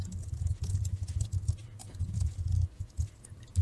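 Typing on a computer keyboard: a fast, uneven run of keystrokes with a dull, thudding sound.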